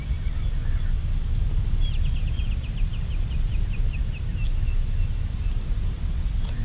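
A bird calling faintly: a short trill at the start, then a rapid string of short chirps from about one and a half seconds in until about four seconds in, over a low steady rumble.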